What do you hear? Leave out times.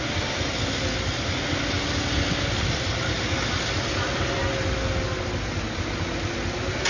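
Diesel engine of a Caterpillar hydraulic excavator running steadily as it works through a loading cycle, heard as a dense low rumble.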